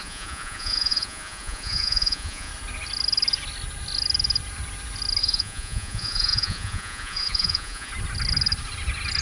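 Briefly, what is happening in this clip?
A chorus of frogs calling.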